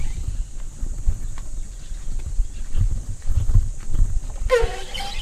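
Uneven low rumble of wind and handling on a camera microphone while walking, with a few faint footstep ticks. About four and a half seconds in, a short cough.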